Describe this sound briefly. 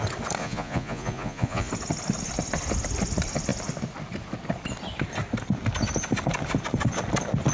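Hoofbeats of a ridden Tennessee Walking Horse gaiting on packed dirt, a quick, steady run of muffled knocks.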